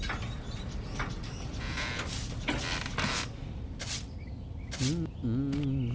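Repeated short brushing swishes from a long pole being swept along the roof beams, with birds chirping. About four and a half seconds in, a man's voice begins a long held, chant-like tone that slowly rises.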